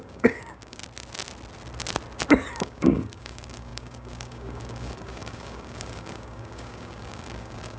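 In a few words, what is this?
cough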